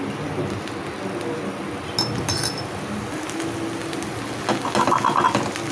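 Adai frying on a hot tawa with a faint steady hiss. About four and a half seconds in comes a short flurry of light clinks from a utensil against a dish or vessel.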